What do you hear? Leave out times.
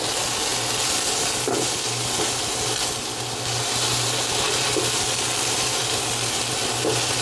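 Chicken breast pieces sizzling in olive oil in a nonstick skillet, with occasional taps and scrapes of a spatula turning them in the pan. A low steady hum runs underneath.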